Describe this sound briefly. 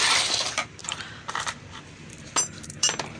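Scattered bright metallic clinks and taps from tools and small metal engine parts being handled.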